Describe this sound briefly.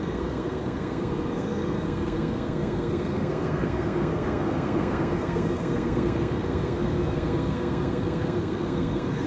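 Wirtgen W 210i cold milling machine running under load as it mills asphalt: a loud, steady drone of the diesel power unit and the cutting drum, with an even hum through it.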